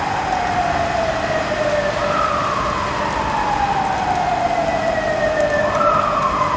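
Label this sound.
siren-like tone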